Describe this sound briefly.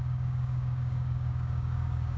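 BMW Z3 M Coupe's straight-six engine idling steadily through an Akrapovic titanium exhaust with quad tailpipes, a deep, even exhaust note that does not rise or fall.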